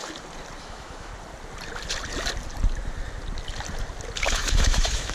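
Large wild brown trout thrashing in shallow creek water, wrapped in fishing line: a few short splashes, the biggest near the end, over the steady sound of the flowing stream.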